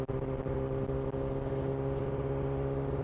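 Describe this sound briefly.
Kawasaki Ninja ZX-10R's inline-four engine under load, revs climbing slowly as the bike accelerates along the road.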